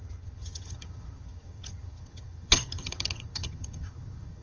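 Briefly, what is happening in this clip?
Costume jewellery clinking as it is handled and untangled: scattered small metallic clicks and jingles of chains and beads.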